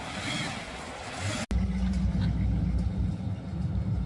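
Street traffic with a car on the road, then an abrupt cut to a loud, steady low rumble, typical of a car engine or of wind on the microphone.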